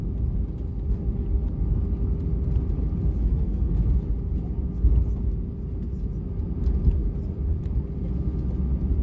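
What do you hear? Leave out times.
Airbus A320-232 cabin noise on the ground after landing: a continuous low rumble of the aircraft rolling over the tarmac, with a steady hum held throughout.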